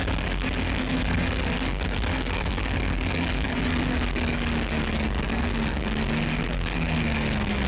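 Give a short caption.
Motorcycle trike's engine running hard at racing pace, its pitch rising and falling with throttle and gear changes, under a constant loud rush of noise.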